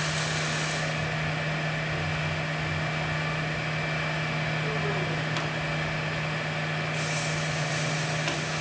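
Steady machine hum of a servo-hydraulic loading rig running a fatigue test, with a constant low drone and a faint high whine.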